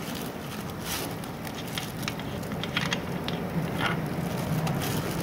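Engine oil dripping from a scooter's drain hole into a container: faint, irregular drips as the last of the oil runs out.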